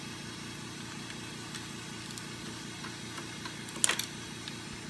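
A small ratchet working the clutch spring bolts on a Kawasaki KLX 140 engine, giving a few faint clicks and one sharp metallic clack about four seconds in. Under it runs a steady low machine hum.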